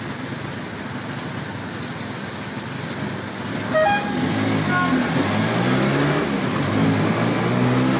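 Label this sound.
motor scooter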